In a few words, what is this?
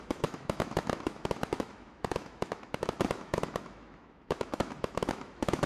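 fireworks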